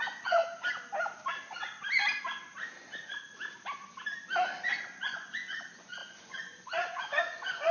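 Pack of rabbit hounds giving mouth while running a rabbit: rapid, overlapping high-pitched yips and barks, several a second. The chorus thins for a few seconds mid-way and swells again about six and a half seconds in.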